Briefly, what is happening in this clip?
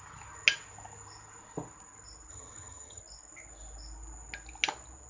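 A spoon clicking sharply against a nonstick pan several times.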